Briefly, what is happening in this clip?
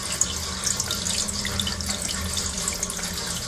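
Flush water running steadily from a drain hose down into a bowl and splashing into the pooled water: the discharge of sludge-laden water being rinsed out of a heating circuit.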